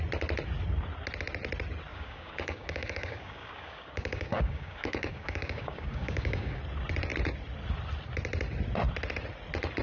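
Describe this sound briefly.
Automatic gunfire in short, closely spaced bursts that go on and on, with a few louder single bangs standing out above it.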